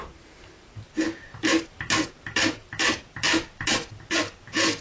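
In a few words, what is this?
scraper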